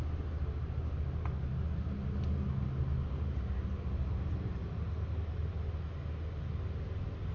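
Steady low background rumble with a light hiss over it and a few faint clicks.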